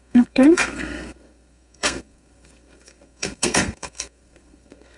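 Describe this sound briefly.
Clear acrylic stamps and the plastic lid of a stamping platform being handled: a string of separate sharp clicks and taps as the stamps are set down and the clear lid is closed onto them and lifted away.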